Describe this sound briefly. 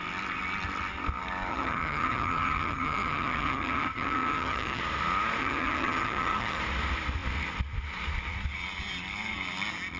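Dirt bike engine under hard acceleration, heard from on the bike: the pitch climbs, drops at a gear change or throttle chop, and climbs again, over and over.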